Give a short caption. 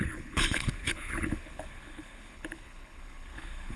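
Wind rushing over a bike-mounted action camera's microphone while cycling.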